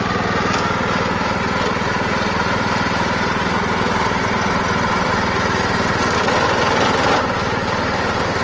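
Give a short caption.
Homemade remote-control lawn mower with a small petrol engine, running steadily as the mower drives through tall grass.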